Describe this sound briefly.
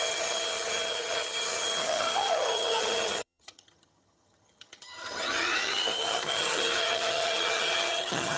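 PRETTYCARE W200 cordless stick vacuum running steadily with a motor whine as its floor brush is pushed over tiles.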